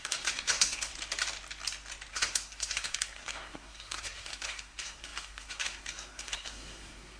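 Typing on a computer keyboard: a quick, uneven run of key clicks over a faint, steady low hum.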